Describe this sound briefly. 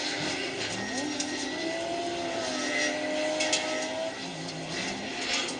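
Heavy diesel engines of a wheel loader and a grab-bucket crane working sand, revving up and down in pitch over a steady low hum, with scattered knocks and scrapes.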